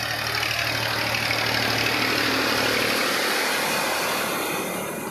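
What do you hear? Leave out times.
Massey Ferguson 1035 DI tractor's diesel engine working through a flooded, muddy field, with water and mud churning around its wheels and implement.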